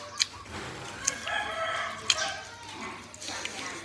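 A rooster crowing once, a single drawn-out call of about a second and a half, with a few sharp clicks around it.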